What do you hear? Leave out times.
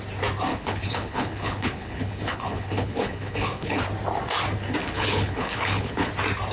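Eating sounds: soft chewing and small mouth clicks while garlic fried rice is picked up by hand from a tray, over a faint steady low hum.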